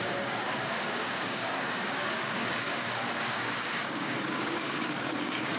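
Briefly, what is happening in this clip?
Liquid gushing steadily from a tap onto cooked tapioca pearls in a jug.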